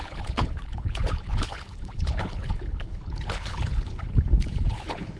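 A hooked pike thrashing at the surface beside the boat, sending up many sharp, irregular splashes over a steady low rumble of wind and water.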